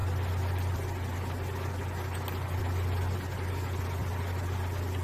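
Steady low hum with an even background hiss.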